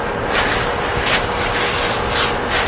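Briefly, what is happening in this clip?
Cloth shop towel wiping down a steel crankshaft: a run of short, irregular rubbing strokes, with a faint steady hum underneath.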